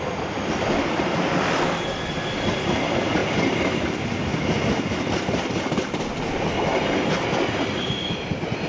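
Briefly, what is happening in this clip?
A diesel-electric locomotive runs past close by with its engine throbbing.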